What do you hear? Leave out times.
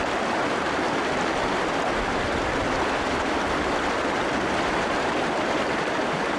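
Shallow, rocky river running fast over stones in riffles: a steady rush of water.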